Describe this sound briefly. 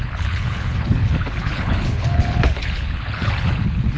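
Wind buffeting the microphone of a camera on a kayak at sea, with water sloshing against the hull and scattered small clicks and knocks.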